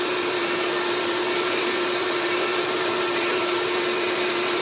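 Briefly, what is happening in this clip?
CNC router running steadily while milling a carbon fiber sheet: the DeWalt router spindle's steady whine over the rushing air of the dust-collection vacuum.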